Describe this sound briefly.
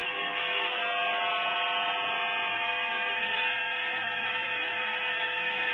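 Steady electrical hum made of many stacked tones, from the oxyhydrogen (HHO) generator's electrolysis power supply drawing about 13 A while the torch burns.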